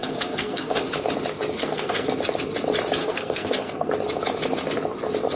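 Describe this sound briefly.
Pot of fish and vegetable stew simmering: faint, rapid bubbling and popping of the broth.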